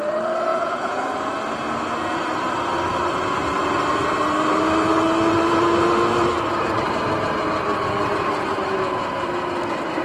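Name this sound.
electric dirt bike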